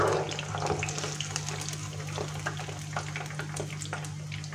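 Eggplant cubes frying in hot seed oil, a steady sizzle full of small crackles, with a sharp metallic clink right at the start as the wire skimmer scoops pieces out of the pan.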